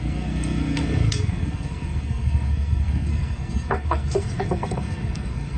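Steady low rumble, with a quick run of about half a dozen light clicks about three and a half seconds in.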